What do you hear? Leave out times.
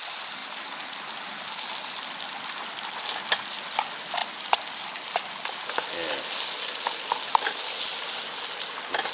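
Fried rice sizzling in a frying pan as it is stirred with a wooden spatula.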